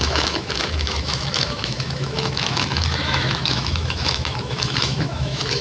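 Scissors cutting through a plastic courier pouch, with crinkling and sharp crackles of the plastic as it is handled and snipped.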